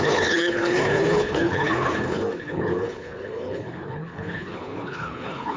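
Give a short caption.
Car tyres squealing and an engine revving hard as a car slides in circles doing donuts.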